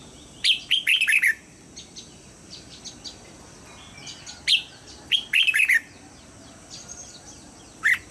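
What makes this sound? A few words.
bulbul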